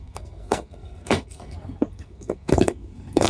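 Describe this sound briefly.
Packaging being torn open by hand.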